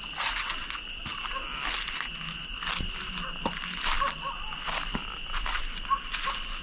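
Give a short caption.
Night insect chorus, with crickets trilling steadily at several high pitches, under scattered faint clicks.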